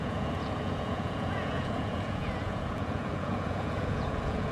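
Tractor engine running steadily as it drags a levelling board through a flooded rice paddy, an even, unbroken drone.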